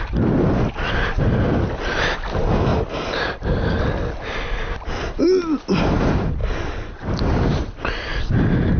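Heavy, rhythmic panting from someone straining to push a loaded motorcycle through shallow water, with a short voiced grunt about five and a half seconds in.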